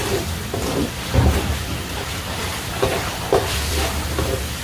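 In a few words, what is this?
stirring wok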